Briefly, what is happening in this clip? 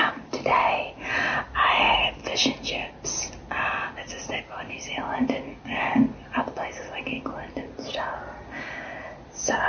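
A woman whispering close to a microphone, in short phrases with pauses and a few small clicks in between.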